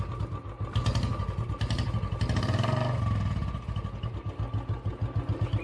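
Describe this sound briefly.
Royal Enfield single-cylinder motorcycle engine running, its exhaust beating in a fast, even thump. The level swells and eases a few times as the bike is ridden.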